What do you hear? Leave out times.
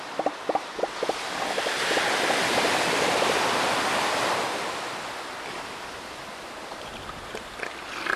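Surf washing ashore in slow swells, with several short bursts of rapid pulsed calls from northern elephant seals.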